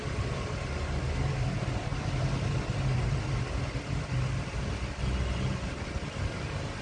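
Steady low rumble, like a motor or traffic running in the background.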